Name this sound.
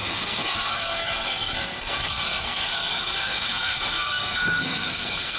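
angle grinder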